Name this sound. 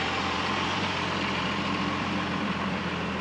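diesel truck engine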